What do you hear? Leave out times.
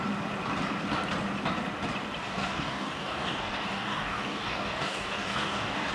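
Heritage passenger coaches rolling away over pointwork, their wheels rumbling steadily with scattered clicks as they pass over rail joints and points.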